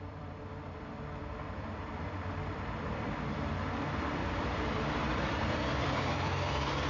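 A low rumble builds steadily louder, and a rising whine joins it about four and a half seconds in.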